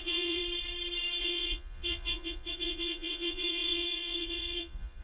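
A vehicle horn sounding one long held blast, broken briefly about one and a half seconds in and cutting off about four and a half seconds in, over the low rumble of truck and tractor engines.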